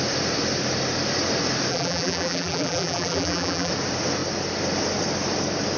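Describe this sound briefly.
Diesel semi-truck engine idling steadily, with a steady high hiss over it.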